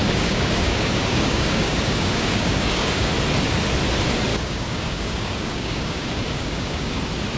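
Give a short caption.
Waterfall: a loud, steady rush of falling water.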